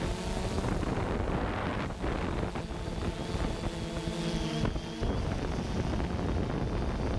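DJI Phantom 2 quadcopter's electric motors and propellers whining in flight, heard up close from a camera mounted on the drone, the pitch of the hum shifting now and then as it manoeuvres. Wind buffets the microphone throughout.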